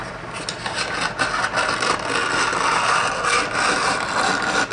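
Lab-Box daylight developing tank's crank being turned by hand, winding the film onto the reel inside: a steady grinding whir with scraping, louder after about a second, that sounds pretty gnarly.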